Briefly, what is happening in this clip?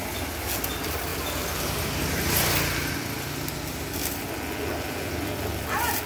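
Homemade mini cement mixer, a blue plastic drum turned by an electric motor, running steadily with a low hum while the drum is tilted to empty its cement mix into a wheelbarrow.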